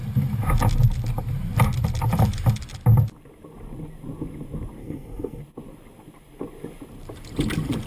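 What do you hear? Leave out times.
Sounds of a kayak on the water.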